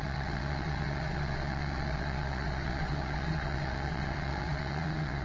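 Old Dominion Brush leaf vacuum truck's auxiliary pony motor and suction fan running steadily, with a low even hum that drops away near the end.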